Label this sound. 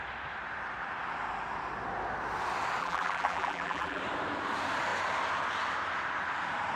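jet airliner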